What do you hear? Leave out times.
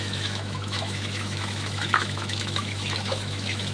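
Water trickling and hissing from a leaking PVC ball valve fitted on a pressurised pond bottom-drain purge pipe; the leak is a sign of a badly seated O-ring.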